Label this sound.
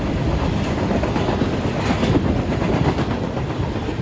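freight train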